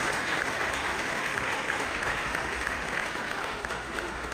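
Audience applauding: a dense patter of many hands clapping that slowly thins and fades toward the end.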